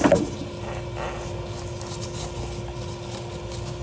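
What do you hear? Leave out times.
Small clicks, scrapes and rustles of gloved hands fitting a plastic clip and thermistor onto a copper pipe inside a heat pump water heater.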